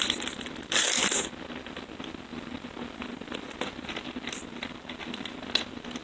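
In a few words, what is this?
foil wrapper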